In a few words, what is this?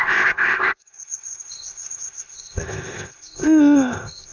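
ducks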